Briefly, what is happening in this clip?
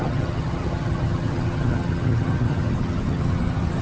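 Meitetsu 6800 series electric train running between stations, heard from aboard: a steady rumble with a low, even hum.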